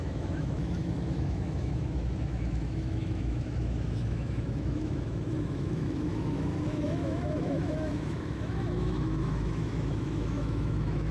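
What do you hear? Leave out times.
Road traffic.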